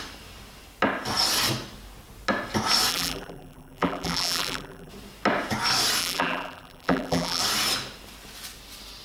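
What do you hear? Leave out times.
Block plane cutting shavings from an oak chair leg.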